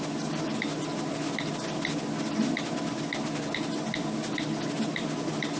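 iPhone on-screen keyboard key-click sounds as letters are typed: about a dozen faint, short ticks, roughly two a second at an uneven typing pace.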